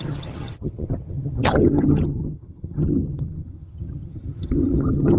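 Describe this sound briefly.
Water sloshing and splashing at the surface.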